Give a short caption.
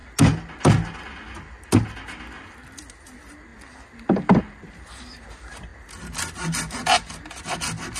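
Blows chipping out a notch in a wet log pole.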